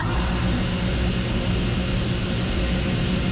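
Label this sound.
drone motors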